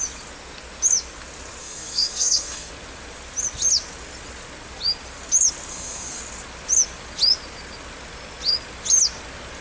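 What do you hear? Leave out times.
Small songbirds chirping.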